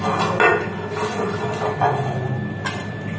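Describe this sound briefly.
Pastry brush working oil around a metal cake tin, scraping and knocking against the tin's base and sides.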